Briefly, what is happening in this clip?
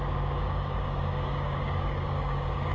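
Puma 2600SY II CNC lathe milling a Teflon (PTFE) part in simultaneous four-axis motion: a steady, loud machine hum with several steady whining tones.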